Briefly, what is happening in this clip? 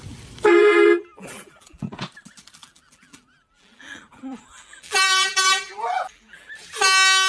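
Air horn blasts: one short, very loud blast.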